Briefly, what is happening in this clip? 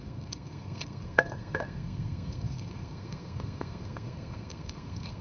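Garlic cloves dropped into a stainless steel bowl, each landing with a sharp metallic clink that rings briefly.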